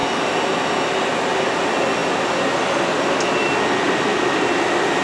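Steady drone of a running Citizen M20 CNC Swiss-type lathe and its auxiliary equipment, a mix of noise with a low hum and faint high whine. The gang tool slide's own travel is too quiet to pick out: the slides are super quiet.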